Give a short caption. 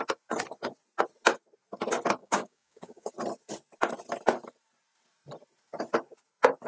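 Wooden spoon scraping and knocking against an aluminium saucepan as it stirs and mashes thick cabbage fufu dough. The strokes come in a fast, irregular series.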